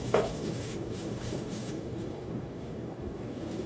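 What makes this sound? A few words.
handling noise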